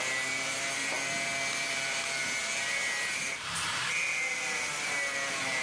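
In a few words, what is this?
power tool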